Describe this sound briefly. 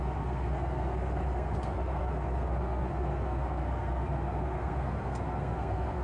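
Steady cabin drone of a Boeing 737 MAX 8 airliner in cruise flight: an even, low rushing hum with no change in pitch or level.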